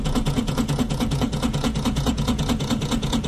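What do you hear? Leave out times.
Homemade CD-drive dot matrix printer at work.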